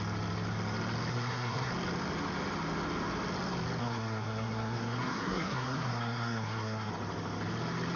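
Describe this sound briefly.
Demolition derby Metric Cadillac's engine revving up and down over and over through open exhaust stacks, heard from inside the cab.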